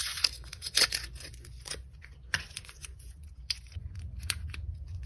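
Foil seal being peeled off a small clear plastic toy capsule, with crinkling and a scatter of sharp clicks from the plastic as fingers pry it open.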